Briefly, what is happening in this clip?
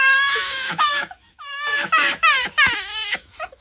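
Baby crying.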